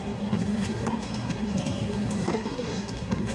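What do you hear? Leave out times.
A tennis rally on a hard court: sharp ball strikes and bounces.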